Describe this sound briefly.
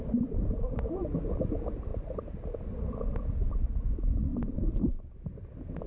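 Muffled underwater rumble of water moving around a camera held below the surface, low and steady with scattered faint clicks.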